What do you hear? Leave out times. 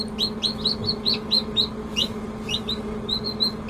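Newly hatched chicken chicks peeping: a rapid string of short, high chirps, each falling in pitch.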